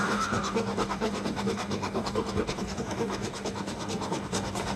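A coin scratching the coating off a lottery scratch ticket in quick, repeated short strokes.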